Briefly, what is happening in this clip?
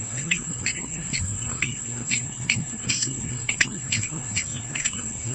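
Steady high-pitched insect drone, like crickets or cicadas, with many short, irregular chirps scattered throughout.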